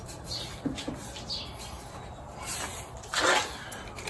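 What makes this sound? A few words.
ratchet wrench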